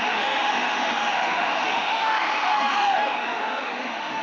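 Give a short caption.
Large crowd shouting and cheering, many voices overlapping in a steady din, with occasional whoops rising above it.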